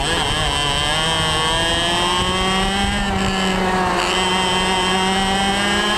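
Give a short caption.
Onboard sound of a two-stroke racing kart engine at full throttle, its pitch climbing steadily as the kart gains speed down the straights.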